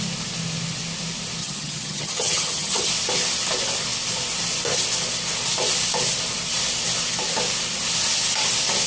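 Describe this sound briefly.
Mushrooms sizzling in hot oil in a stainless steel frying pan, stirred with a metal spatula that scrapes and clinks against the pan.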